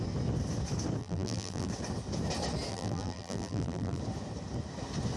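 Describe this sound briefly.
An Indian Railways passenger coach running along the track: a steady rumble of its wheels on the rails, broken by frequent irregular clacks over the rail joints.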